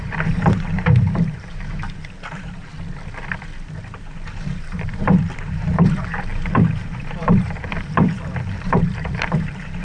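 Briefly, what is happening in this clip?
Sprint canoe paddle strokes.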